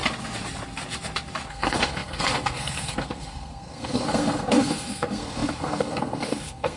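Sewer inspection camera's push cable being fed down the line from its reel, giving an irregular clicking and rattling, with one sharp click about four and a half seconds in.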